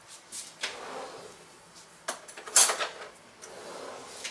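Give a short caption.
Kitchen handling sounds: a few scattered knocks and clatters, like cupboards, drawers and dishes being handled.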